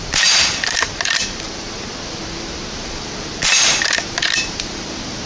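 Two rifle shots from a .22 LR Henry Frontier lever-action, about three seconds apart, each followed by two quick sharp clicks as the lever is worked to chamber the next round.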